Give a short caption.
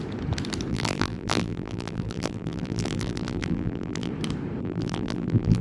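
A Cadbury Dairy Milk chocolate bar's wrapper and inner foil being torn and peeled open by hand.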